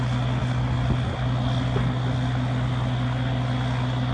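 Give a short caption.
RTR40 rotator tow truck running its engine steadily to drive the hydraulic boom as it rotates over the cab.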